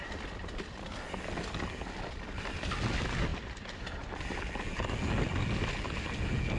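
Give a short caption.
Fat bike riding along a trail.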